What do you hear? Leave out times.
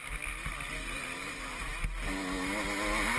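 Dirt bike engine revving up and down again and again as the rider accelerates, shifts and backs off, with a steady rush of wind noise beneath.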